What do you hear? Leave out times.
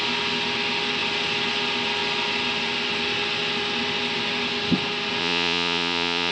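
Band sawmill running steadily as its blade cuts along a terap log, a continuous machine hum with a hissing cut noise.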